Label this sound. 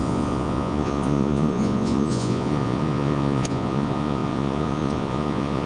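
diesel train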